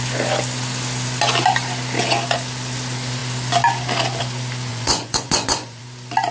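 Ground pork sizzling in a hot aluminium wok, stirred and scraped with a metal spoon, with scattered clicks. A little past the middle, four quick sharp taps of the spoon on the wok. A steady low hum runs underneath.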